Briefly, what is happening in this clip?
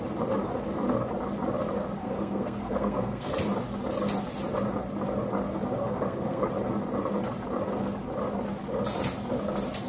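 Semi-automatic wet grinder running, its motor and drive turning the grinding stones through thick batter in a stainless steel drum with a steady hum.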